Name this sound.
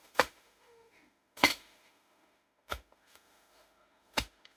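chopping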